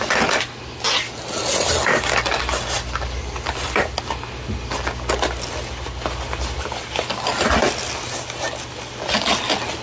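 Soft cloth toy cars with plastic wheels being handled and set down on a fabric play mat: scattered light clicks and knocks, about seven over the span, with faint rustling.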